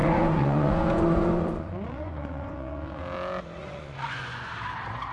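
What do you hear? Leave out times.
Drift car's engine held high in the revs while its tyres screech in a slide, the engine pitch falling and rising with the throttle.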